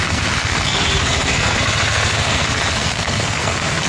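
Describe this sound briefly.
Heavy rain falling on a town street, a steady hiss with a low rumble and the sound of motorbikes and traffic passing through the wet road.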